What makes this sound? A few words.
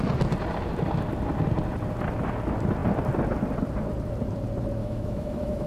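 thunder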